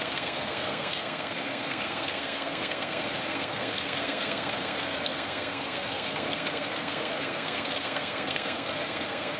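Heavy rain falling in a steady downpour, a dense even hiss, with a faint low hum underneath.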